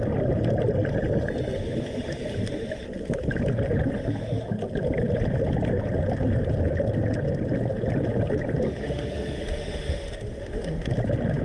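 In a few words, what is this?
scuba regulator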